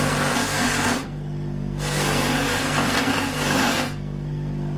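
Bench polishing motor running with a steady hum while a wedding band is pressed against its spinning buffing wheel for its final polish, adding a hiss of friction twice, for about a second and then about two seconds.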